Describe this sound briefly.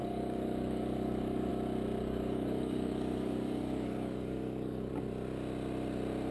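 Small gas engine of a 20-ton horizontal log splitter running steadily throughout.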